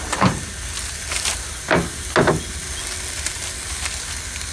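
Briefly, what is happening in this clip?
Sausages sizzling steadily in a carbon steel skillet on a Coleman two-burner camp stove. Several short clicks and knocks of gear being handled break in now and then.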